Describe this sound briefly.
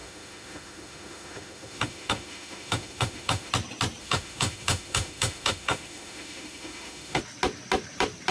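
Small hammer driving nails through split bamboo slats into a bamboo frame.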